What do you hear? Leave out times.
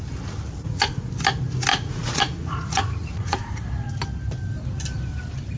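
Chef's knife slicing a carrot into rounds on a thick wooden chopping board, each cut ending in a sharp knock of the blade on the wood.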